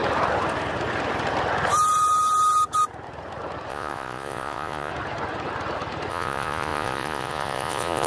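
Small live steam locomotive running along the track with steady running noise, and a single blast of its steam whistle a little over one and a half seconds in: one steady high note over a rush of steam, lasting about a second and cutting off sharply.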